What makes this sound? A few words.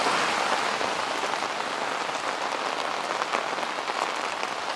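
rain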